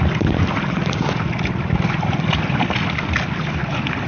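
Small outrigger boat's engine running steadily, with wind on the microphone and sea noise. A loud knock comes about half a second in, and a sharper click near two seconds.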